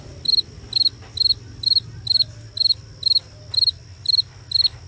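A cricket chirping steadily and evenly, about two high-pitched chirps a second.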